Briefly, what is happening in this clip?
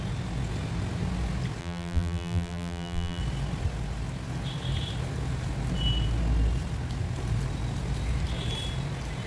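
A steady low rumble of background noise.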